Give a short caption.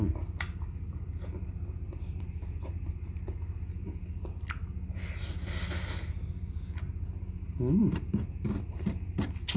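Close-miked chewing of soft, sticky boiled goat feet and tendon, with wet mouth clicks and smacks scattered throughout over a steady low hum.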